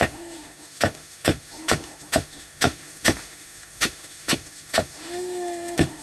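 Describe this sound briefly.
A cleaver chopping a banana stem on a wooden block.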